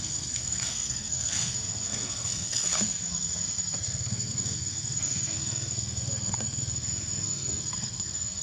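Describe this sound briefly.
Steady high-pitched insect chorus with a thin whining tone held on top, over a low steady hum.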